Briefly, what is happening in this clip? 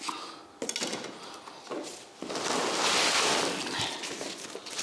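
Woven plastic garbage bags rustling and scraping as they are handled and shifted, in irregular bursts with a few knocks.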